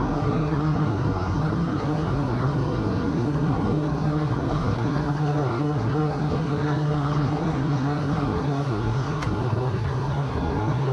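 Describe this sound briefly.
Rolls-Royce 250 turboprop and propeller of a Cessna P210 Silver Eagle running at low power while the aircraft rolls on the ground after landing, heard inside the cockpit.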